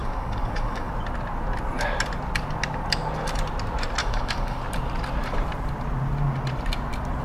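Irregular light clicks and ticks of stiff insulated wires and fingers knocking against the plastic housing of a Tesla Wall Connector as the stranded leads are pushed up into its terminals.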